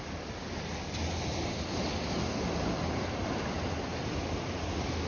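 Sea waves washing and breaking against jetty rocks, with wind rumbling on the microphone; the surf gets louder about a second in.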